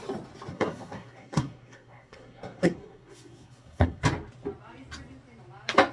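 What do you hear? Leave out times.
Irregular knocks and clatter of plastic bottles and cleaning items being picked up and set down on a bathroom vanity and wire shelf while cleaning, over a low steady hum.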